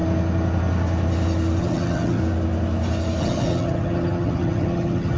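Sri Lanka Railways S13 diesel multiple unit's power-car diesel engine running close by with a steady drone that holds its pitch as the power car moves slowly past. About half a second in, a high hiss joins the drone for two to three seconds.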